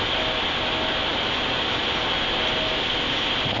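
Steady room noise: an even hiss like a fan or air handling running, with a faint thin tone coming and going a few times.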